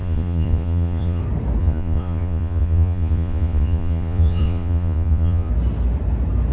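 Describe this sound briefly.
Autorack freight cars rolling past on the rails, a steady low rumble of the wheels on the track.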